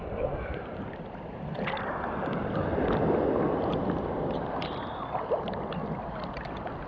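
Ocean surf sloshing and washing around a camera held at the water's surface, a rushing sound that swells about one and a half seconds in, peaks and then eases off, with small splashes and clicks.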